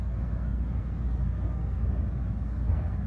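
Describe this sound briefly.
Steady low rumble of the Incheon Airport Maglev car running along its elevated guideway, heard from inside the cabin.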